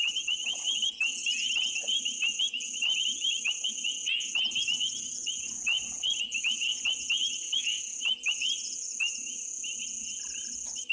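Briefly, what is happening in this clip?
Night chorus of frogs and insects: dense, rapid high chirping calls over a steady, higher-pitched insect drone, with a faint steady hum underneath.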